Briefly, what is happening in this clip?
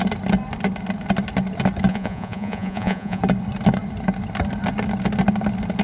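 Raindrops pattering on an umbrella close to the microphone: dense, irregular sharp taps over a steady low hum.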